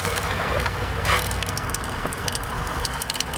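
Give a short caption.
Water running steadily from a small faucet into a stainless steel bowl sink, splashing on the metal.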